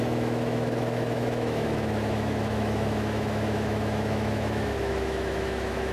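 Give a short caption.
Single-engine light aircraft's piston engine and propeller droning in the cockpit during approach.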